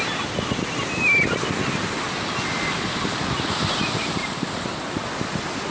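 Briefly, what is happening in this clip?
Rough surf breaking steadily on a sandy beach, with wind buffeting the microphone and a few short, high chirps scattered through.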